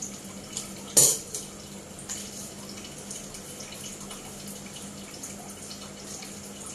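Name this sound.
cookware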